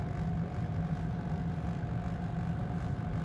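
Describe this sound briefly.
Bombardier T1 subway train running through a tunnel, heard from inside the train: a steady rumble of wheels on rail with a thin, steady whine above it.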